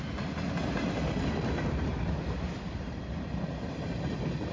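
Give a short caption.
Freight train of tank cars and covered hoppers rolling past close by: a steady rumble of steel wheels on rail with clickety-clack over the rail joints, swelling and easing in loudness a few times.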